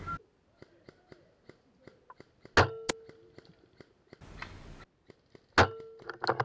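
Spring-powered bolt-action airsoft sniper rifle (JG BAR10, upgraded with an M150 spring) firing twice, about three seconds apart. Each shot is a sharp crack of the piston slamming home, followed by a short metallic ring. A clattering rattle follows the second shot, fitting the bolt being cycled.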